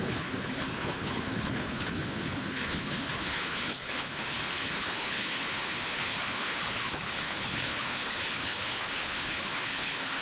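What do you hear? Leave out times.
Train running on a branch line, heard from an open carriage window: steady rumble of wheels on the rails with clickety-clack.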